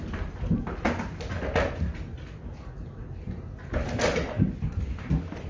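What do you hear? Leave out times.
Puppies playing on a hardwood floor.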